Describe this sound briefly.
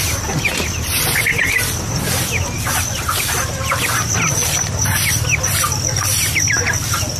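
Chickens clucking and giving many short, quick chirps as they feed from a dish of pellets, with a couple of sharp taps along the way.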